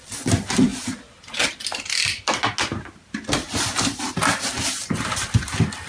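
A cardboard shipping box being opened by hand: flaps scraping and folding back, with irregular knocks and rustling from the foam packing and a plastic parts bag inside.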